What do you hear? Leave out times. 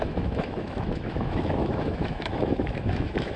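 Enduro dirt bike rolling slowly down a rutted dirt track, with an irregular clatter of bumps and knocks. Wind buffets the helmet microphone throughout.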